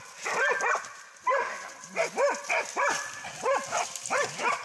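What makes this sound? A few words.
dog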